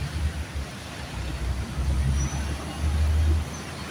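Street traffic on a wet road: cars passing with tyres on wet pavement, and an uneven low rumble throughout.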